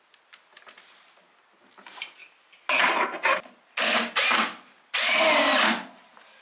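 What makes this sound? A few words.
cordless drill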